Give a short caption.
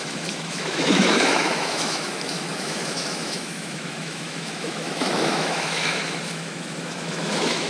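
Small waves washing onto a shingle beach.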